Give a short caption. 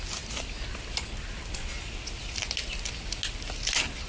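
Irregular sharp crackles and short tearing rasps as the spiny, bony-plated skin of armoured 'shaker' catfish (suckermouth catfish) is pulled apart by hand.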